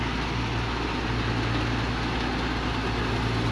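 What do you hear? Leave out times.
SEM 917 motor grader's diesel engine running steadily under load while its blade cuts and pushes dirt, the engine note shifting a few times.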